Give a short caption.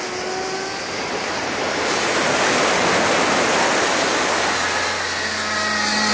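The O.S. 61 nitro engine of a Tiger 40 RC model plane running high overhead.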